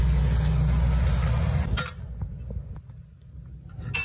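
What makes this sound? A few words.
engine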